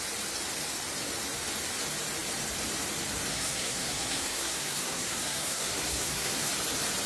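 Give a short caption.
Heavy rain and hail falling in a storm, a steady hiss of the downpour.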